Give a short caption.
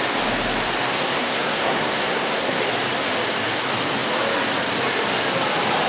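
Steady rushing of falling water from a water feature, an even hiss that does not change, with faint voices of visitors under it.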